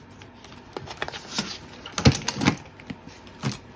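A coiled planner being handled and lifted off a wooden desk: several knocks and rustles, the loudest a little over two seconds in.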